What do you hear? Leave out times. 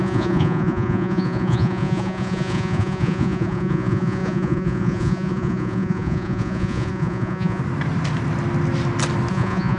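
Electric-hydraulic wheelchair lift on a carriage running its pump motor.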